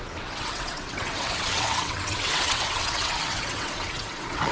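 Swimming-pool water trickling and lapping gently, over a steady low hum. The trickling swells a little in the middle.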